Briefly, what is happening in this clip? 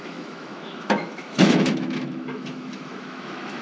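Metal clicks and clanks from a John Deere L340 square baler's knotter and needle drive as the mechanism is turned over slowly by hand.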